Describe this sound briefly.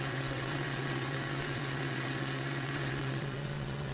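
Fire engine's engine running its water pump.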